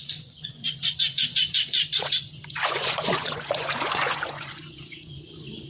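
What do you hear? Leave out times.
Birds chirping in quick repeated trills, high in pitch.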